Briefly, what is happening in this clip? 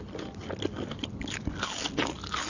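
Close-miked eating sounds: french fries bitten and chewed with crisp crunches.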